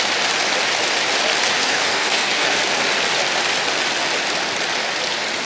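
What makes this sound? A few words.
applause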